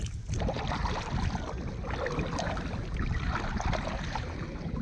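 Kayak paddling off from a beach: irregular water splashes and sloshing against the hull, over a low rumble of wind on the microphone.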